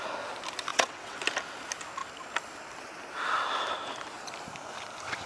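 A few light clicks and rustles from fishing gear being handled on a grassy bank, with a short rushing hiss about three seconds in.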